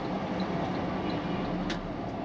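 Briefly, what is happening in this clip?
Steady road traffic noise heard while driving, engines and tyres running continuously, with a vehicle horn tooting briefly.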